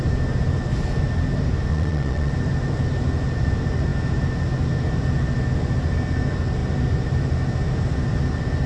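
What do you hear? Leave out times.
Scania L94UB bus engine idling steadily, heard inside the passenger cabin as a constant low hum with a thin, steady high whine over it.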